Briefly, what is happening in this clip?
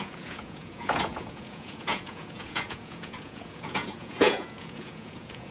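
Kitchen utensils and dishes clinking and knocking, about a dozen sharp knocks at uneven intervals, over a steady hiss.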